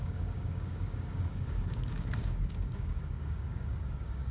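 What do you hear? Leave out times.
Steady low drone of a car's engine and road noise heard from inside the cabin while driving.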